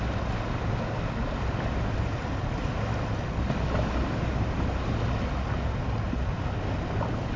late aftrenoon sea, Novigrad - while reading, silently